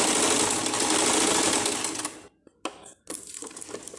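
Elgin JX-4000 domestic sewing machine running fast, stitching a decorative stitch as a test of its corrected threading, then stopping a little over two seconds in. A few scattered clicks follow.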